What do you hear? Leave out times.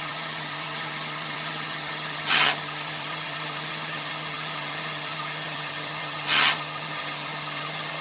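Milling spindle of a Voortman beam-processing machine running, a steady whine of several tones, as its cutter mills a bevel into a steel beam flange.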